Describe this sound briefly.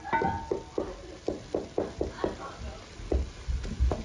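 Wooden spoon stirring minced chicken frying in a stainless steel pot, knocking against the pot's sides.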